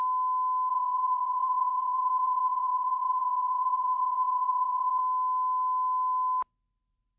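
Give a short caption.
Steady 1 kHz line-up tone recorded with the colour bars at the head of a broadcast tape.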